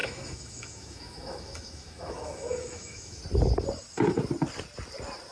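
Lanzones fruit being picked by hand in a tree: leaves and branches rustling, with scattered small clicks and a few louder knocks about three and a half seconds in.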